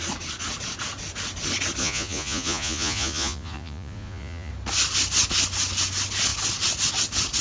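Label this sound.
eraser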